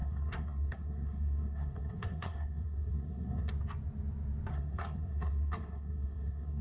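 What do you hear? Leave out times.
Irregular metallic clicks and taps from a hand wrench as the anode rod is turned into the water heater tank by hand. The clicks sound over a steady low hum.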